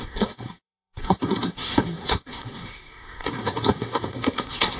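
Typing on a computer keyboard: a quick, uneven run of light key clicks, with a short pause about a second in and one sharper click a little after two seconds. The keys are being typed to enter an administrator's user name into a macOS password prompt.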